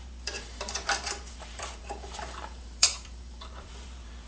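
Light metallic clinking of a spring puller and exhaust spring being handled, then one sharp metal snap a little over two and a half seconds in as the exhaust spring is hooked into place.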